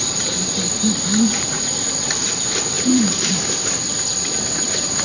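Insects droning steadily: one unbroken high-pitched tone with a fainter, lower buzz beneath it.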